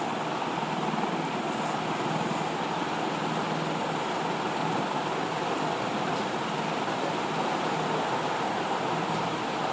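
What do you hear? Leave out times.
Steady background noise, an even rush with no distinct events, of a kind typical of a running fan, air conditioner or distant traffic.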